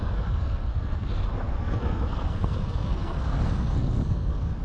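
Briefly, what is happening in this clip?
Wind buffeting the microphone of a moving vehicle's camera: a steady low rumble at an even level.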